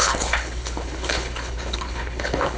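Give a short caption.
Cardboard tea subscription box and its paper packaging being handled and opened by hand.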